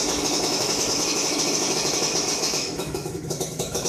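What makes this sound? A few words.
motorcycle exhaust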